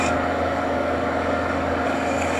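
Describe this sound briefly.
Wood lathe running while a 1/4-inch square scraper bores a recess into a spinning wooden knob: a steady hum under a hissing scrape of cutting. The scrape comes in two spells.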